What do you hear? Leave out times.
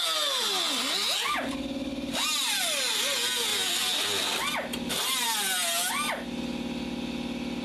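Power-tool motors running.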